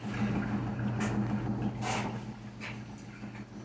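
A steady low hum with a few faint, short soft sounds, one about a second in, one about two seconds in and one a little later.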